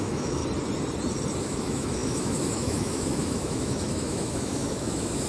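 Steady low rushing outdoor noise, with an insect chirping high and short about once a second through the first half.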